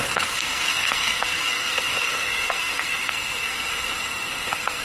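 Steady hiss of heavy wind-driven rain, with a few scattered ticks through it and a short cluster of sharp knocks right at the start.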